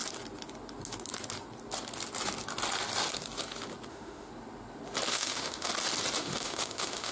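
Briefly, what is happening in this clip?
Packaging being handled: plastic wrap crinkling and paper and card rustling as a booklet and leaflets are handled, in irregular bursts with quiet gaps between.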